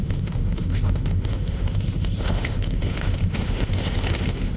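Close scratchy handling noise with scattered crackles and clicks, as a bare forearm moves across the camera and brushes against it, over a steady low rumble.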